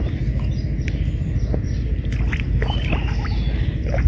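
Shallow muddy water splashing and sloshing as a child wades and feels with his hands through a flooded rice paddy, with scattered small splashes over a steady low rumble. A few faint bird chirps are heard around the middle.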